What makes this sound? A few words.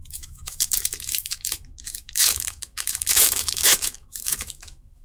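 booster pack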